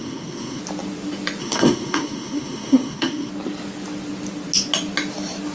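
A metal spoon clinking and scraping against a glass bowl as it is worked through a thick chocolate mixture: a handful of separate light clinks, one every second or so.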